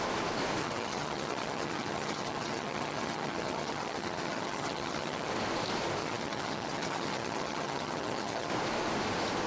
Ln., Sec., Zhongyang N. Rd., Beitou Dist - Rainy Day
Beitou District, Taipei City, Taiwan, 2 December 2012